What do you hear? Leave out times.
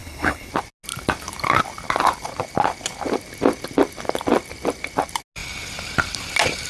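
Close-miked crunching and chewing of a bitten block of sawn chalk: a rapid run of sharp, dry crunches. It is broken off abruptly several times and starts again each time.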